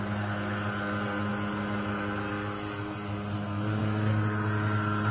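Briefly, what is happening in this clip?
Steady buzzing engine drone of a thermal fogging machine spraying fog, with a strong low hum.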